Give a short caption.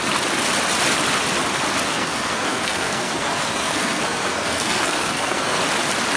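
Steady rushing of a fast-flowing mountain river, a tributary of the Sharda.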